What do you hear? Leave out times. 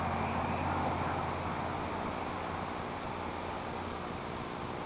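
A distant engine drone over a steady hiss.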